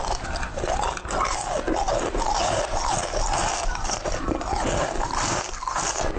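Close-miked crunching and chewing of frozen basil-seed ice: a continuous run of sharp cracks and crackles as the ice is bitten and ground between the teeth.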